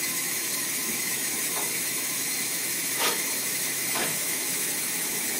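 Gas hissing steadily from an unlit gas hob burner that has been turned on. Two faint knocks come about a second apart, a little past the middle.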